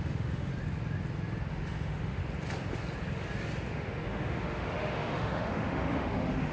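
Steady rumble of wind buffeting the microphone, with a hiss above it that swells a little over four and a half seconds in.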